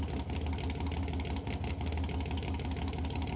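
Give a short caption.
A drag-racing Ford Mustang's V8 held at steady revs with a rapid stutter on the starting line.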